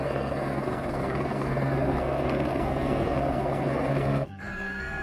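Helicopter sound, a steady rotor-and-engine noise with a low hum, that cuts off abruptly about four and a half seconds in; a short tune starts right after.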